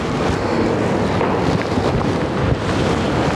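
Steady rushing noise, like wind or air hiss on a microphone, with no speech.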